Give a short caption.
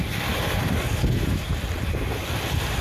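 Small wind-driven river waves breaking and washing over a shallow pebble shore.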